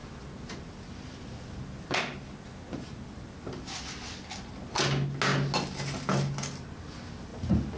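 Light clicks and taps of sewing things being handled and set down on a table: one sharp click about one and a half seconds in, a quick cluster of clicks a little past the middle, and a duller knock near the end.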